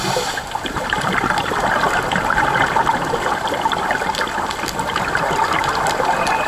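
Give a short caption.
Underwater sound of a scuba diver breathing through a regulator.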